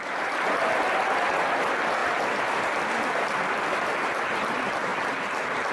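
Audience applauding steadily, cutting in abruptly at the start.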